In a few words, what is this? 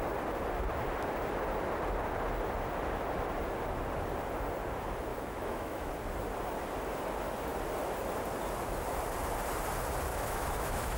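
wind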